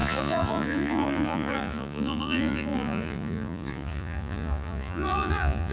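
Indistinct men's voices calling and chattering across a small-sided football pitch, stronger near the start and again near the end.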